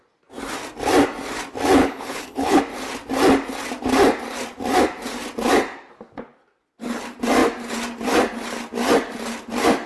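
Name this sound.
hand saw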